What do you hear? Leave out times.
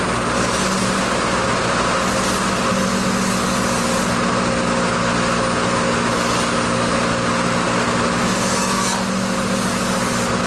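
Thermwood Model 90 five-axis CNC router's spindle running as its cutter mills low-density foam. A steady machine noise with a constant hum underneath, shifting a little as the head moves.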